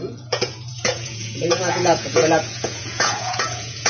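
Metal spatula scraping and knocking around a wok as chopped beef innards are stir-fried, the meat sizzling in the hot pan.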